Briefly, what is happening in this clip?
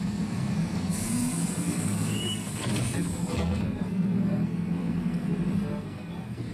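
Ride inside a moving bus: the engine drones steadily, its pitch shifting as the bus changes speed.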